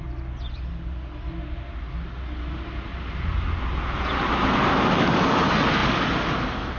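A steady low drone with a rushing noise that swells up, peaks about two-thirds of the way through, and then dies away, like a whoosh going by.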